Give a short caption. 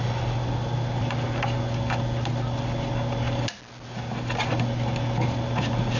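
Scattered light clicks and taps of a screwdriver and fingers working the screws and wooden axle caps on a laser-cut plywood 3D-printer frame, over a steady low hum.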